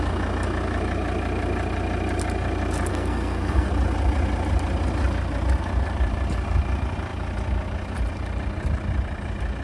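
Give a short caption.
Volvo XC90 2.4 D5's five-cylinder turbodiesel idling steadily, heard from outside the car.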